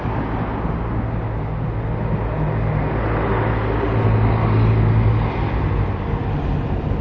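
A motor vehicle passing close by: a low engine hum and tyre noise that swell to a peak about halfway through, then fade.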